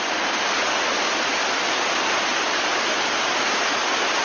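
Rushing creek water, a loud, steady, even hiss with nothing else standing out.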